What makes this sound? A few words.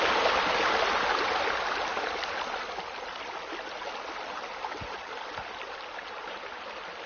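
running water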